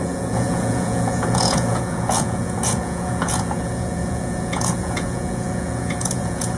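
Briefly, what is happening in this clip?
Hand work on a boat's battery-switch wiring: about ten short, irregular clicks and scrapes of cables and fittings being handled and fastened, over a steady low hum.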